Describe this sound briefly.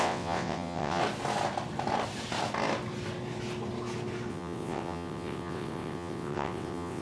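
Aquarium water circulating.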